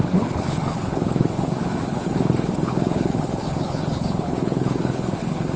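A domestic cat purring, a faint low rumble that swells and eases with each breath, from a relaxed cat held in a person's arms.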